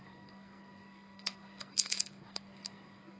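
A few small, sharp clicks and taps from handling a paintbrush and an acrylic paint pen on a work table, the loudest a quick cluster about halfway through, over a faint steady hum.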